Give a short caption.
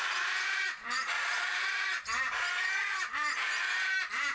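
A flock of budgerigars chattering and warbling nonstop.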